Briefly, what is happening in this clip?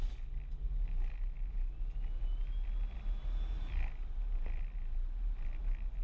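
Audi S4 engine and road noise heard inside the cabin at speed: a steady, heavy low rumble, with the engine note faintly rising and falling as the car accelerates and shifts.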